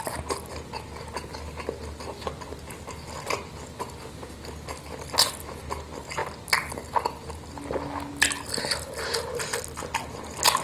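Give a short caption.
Close-up eating sounds: chewing of spicy meatballs and rice, with sharp mouth clicks and fingers tapping and scraping on a stainless steel tray.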